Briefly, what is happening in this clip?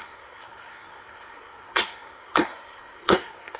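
Chopping blows of a hatchet into a wooden log, a series of sharp knocks.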